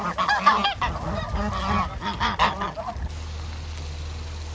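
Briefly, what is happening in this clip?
Domestic geese honking, a flock calling in irregular loud bursts.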